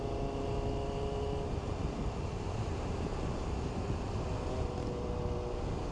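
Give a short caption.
Suzuki GSX-R600 inline-four sport bike running at road speed in traffic, its engine under a steady rush of wind on the microphone.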